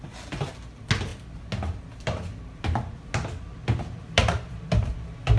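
Footsteps going down a staircase, an even thud about twice a second.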